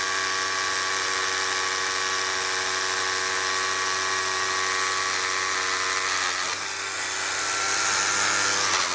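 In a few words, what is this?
rotary hammer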